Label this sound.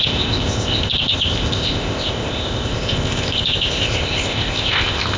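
bird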